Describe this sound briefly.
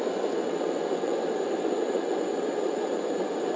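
Blacksmith's forge running steadily, a constant even rushing noise, while the cable billet heats in it to forge-welding heat.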